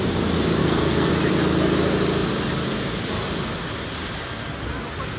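Engine hum of a passing motor vehicle, swelling to its loudest about one and a half seconds in and then fading away, over a steady background hiss.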